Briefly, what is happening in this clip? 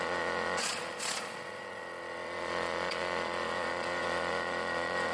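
Impact wrench running car wheel bolts out and back in, in repeated spells of whirring and hammering rattle, with a few sharp clanks between spells.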